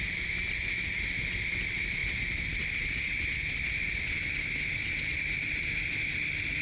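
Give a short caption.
Motorboat running steadily under way, its engine drone mixed with wind and rushing water on the microphone.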